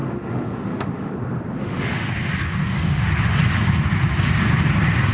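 Jet engines of an easyJet Airbus airliner in flight: a steady rushing noise with a low rumble, swelling louder and gaining a hissing edge about one and a half seconds in.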